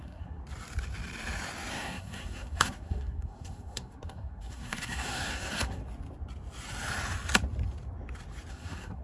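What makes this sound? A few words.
floral foam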